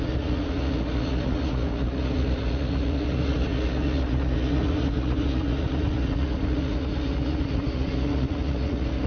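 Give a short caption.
Suzuki Bandit 1200's inline-four engine running at a steady cruising pace, heard from on board the bike. Its note holds nearly constant, with wind rush and road noise underneath.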